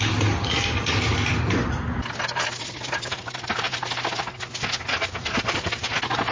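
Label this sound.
hoist chain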